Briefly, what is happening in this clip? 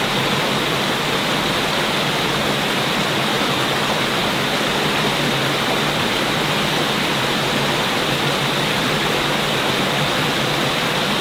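A rocky forest stream running over a small cascade: a steady, even rush of water with no breaks.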